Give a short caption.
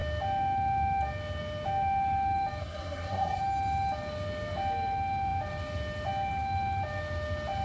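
Railway level-crossing warning alarm sounding a two-tone high-low chime over and over, with a steady low rumble of road traffic underneath.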